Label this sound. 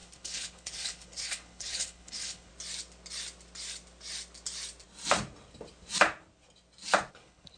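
knife chopping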